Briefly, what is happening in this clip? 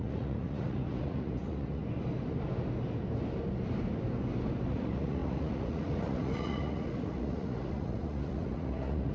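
R32 subway train pulling into an underground station, its steel wheels rumbling and clattering along the rails in a steady loud din as it runs along the platform.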